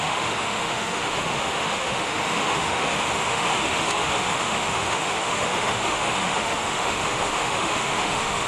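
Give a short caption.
Heavy rain falling in a steady downpour.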